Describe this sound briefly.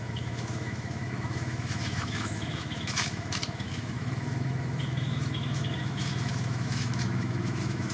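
Outdoor ambience: a steady low hum with scattered sharp clicks and light crackles.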